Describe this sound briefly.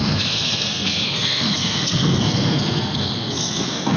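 Basketball being played on a hardwood gym floor: sneakers squeaking repeatedly, with footsteps and the ball bouncing.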